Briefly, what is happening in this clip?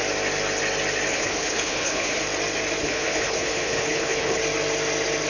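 Aquarium filter pump running: a steady hum with an even wash of moving, bubbling water over it.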